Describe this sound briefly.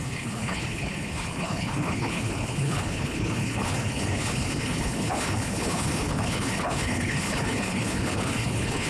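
Steam locomotive rolling on the rails, a low rumble with scattered clicks and knocks.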